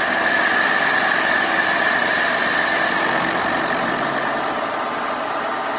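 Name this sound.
milling machine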